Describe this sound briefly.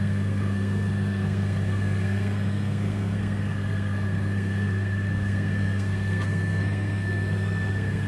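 Heavy diesel road-construction machinery running steadily.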